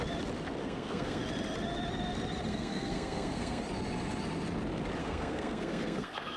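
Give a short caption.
Traxxas 1/10 E-Revo RC truck's electric motor and drivetrain whining, the pitch rising and falling again and again with the throttle, over a constant rush of tyre and gravel noise heard from a camera mounted on the truck.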